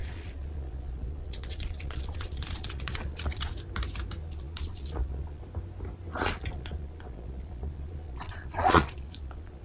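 A toy poodle sneezing sharply about eight and a half seconds in, the loudest sound. Before that, scattered light ticks and shuffles as the dog steps about on the mat and cushion.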